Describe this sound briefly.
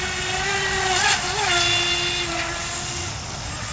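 Brushless electric motor of a radio-controlled vehicle whining at a steady high pitch as it skims across flooded grass.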